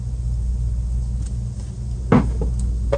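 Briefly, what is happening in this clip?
Light handling of small die-cut cardstock pieces.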